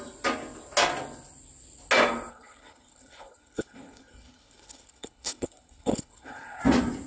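A few scattered sharp knocks or clicks, the loudest about two seconds in, against a faint steady high-pitched whine.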